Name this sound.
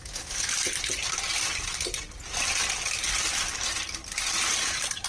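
clam shells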